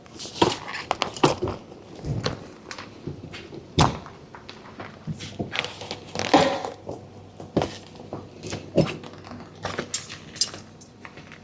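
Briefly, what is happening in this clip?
Scattered clicks, light clinks and knocks from the roof tent's metal tensioning rods being handled and stowed.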